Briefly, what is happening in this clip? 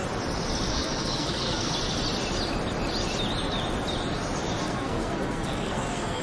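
Steady outdoor nature ambience: an even hiss with faint high chirps coming and going.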